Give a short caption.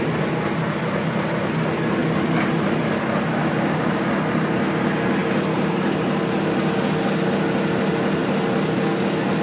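Earthmoving machine's engine running steadily at a constant speed, a low even drone.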